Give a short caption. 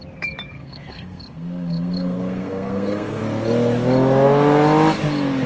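Ford Capri hillclimb car accelerating hard, its engine pitch rising in several steps through the gear changes as it approaches and gets louder.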